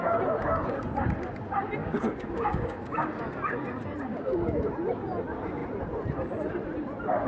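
Dogs giving short barks and yips over people talking.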